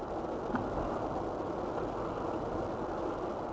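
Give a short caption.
Steady road and engine noise heard from inside a moving car.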